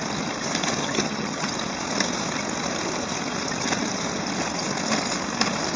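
Steady, even rushing noise with a low rumble underneath, unchanging in level.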